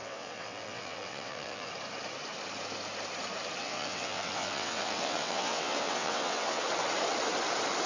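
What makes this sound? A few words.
model steam locomotive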